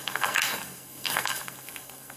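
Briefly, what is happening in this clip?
A metal spoon stirring candied fruit and chopped nuts in a stainless-steel bowl, with irregular clinks and scrapes against the bowl.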